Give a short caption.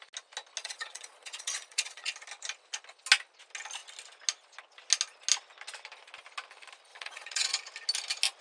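Hand tools and bolts clicking and clinking on the steel guard box as it is bolted back around the tractor's bell housing: a dense, irregular run of short metallic clicks and rattles. The sound is thin, with no low end.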